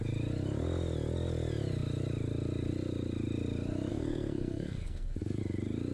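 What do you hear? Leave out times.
Honda CRF four-stroke dirt bike engine revving up and down under load on a rutted trail climb.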